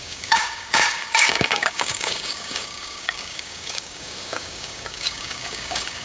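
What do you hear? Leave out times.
A fixed-blade knife being batoned lengthwise through a thin stick.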